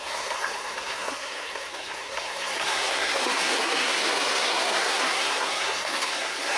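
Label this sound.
waves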